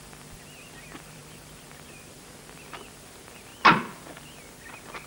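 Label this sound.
car door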